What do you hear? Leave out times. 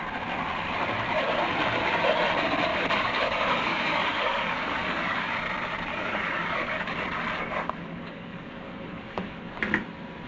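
Hand-cranked plastic apple peeler turning.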